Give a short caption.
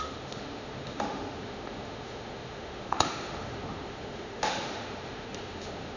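Badminton racket striking shuttlecocks.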